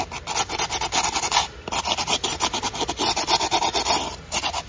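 Sandpaper rubbed by hand over the edge of a carbon-fibre mirror housing in quick back-and-forth strokes, several a second, with two brief pauses.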